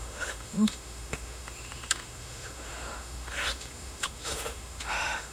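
Close-up eating sounds of steamed fish taken by hand: wet mouth smacks, chewing and a few sharp clicks, with a longer slurping smack near the end. Behind it, a steady high-pitched insect drone.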